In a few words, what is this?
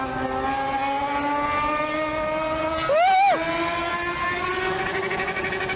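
engine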